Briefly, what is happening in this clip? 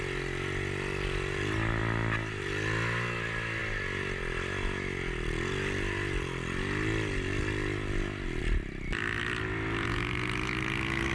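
A pit bike's single-cylinder four-stroke engine heard up close from the bike itself, the revs rising and falling through the gears.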